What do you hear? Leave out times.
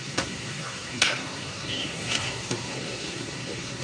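Chopped chicken sizzling on a flat steel griddle, with a few sharp clicks of a metal spatula against the griddle.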